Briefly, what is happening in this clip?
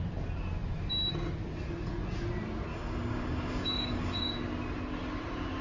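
Induction cooktop's control panel giving four short high beeps as its buttons are pressed.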